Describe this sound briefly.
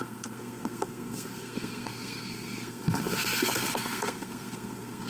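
A Shih Tzu's face and fur brushing against the phone right at the microphone.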